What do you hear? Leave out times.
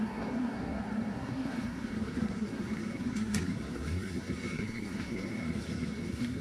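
A steady low mechanical hum, with a few sharp clicks late on as a metal door is pulled open.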